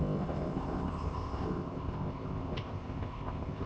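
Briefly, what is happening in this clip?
Steady wind rushing over the microphone of a camera riding along on a road bicycle, mixed with the hiss of bicycle tyres rolling on asphalt.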